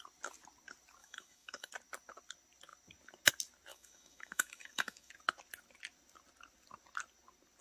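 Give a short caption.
Dogs chewing and crunching pieces of beef liver jerky.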